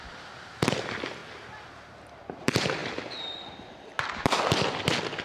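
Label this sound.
fireworks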